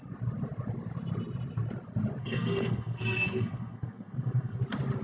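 Steady low background rumble, with a brief faint pitched sound around the middle and a few sharp clicks near the end, likely keystrokes as a search is typed into a computer keyboard.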